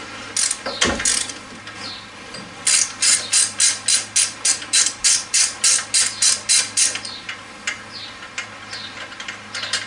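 Socket ratchet wrench clicking in a fast, even run of about five clicks a second for some four seconds, with a few separate clicks and knocks before it, as it undoes an AC compressor bracket bolt on a VW VR6 engine.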